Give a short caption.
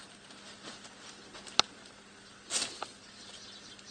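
A kitten's paws moving over paper and the plastic top of an old computer monitor: soft, irregular rustling and pattering.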